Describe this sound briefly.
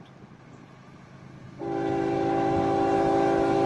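Canadian National diesel freight locomotive's air horn sounding a long-long-short-long pattern, the grade-crossing warning, over the engine's low rumble.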